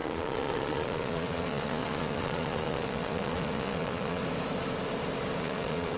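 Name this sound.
machinery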